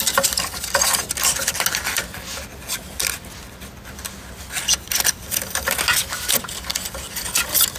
Sound effects > Other mechanisms, engines, machines
All sounds associated with a 35mm plastic microfilm scanner being loaded with microfilm, cranked, fast-forwarded and rewound. Actual research of vintage newspapers at a local library being performed for the recording.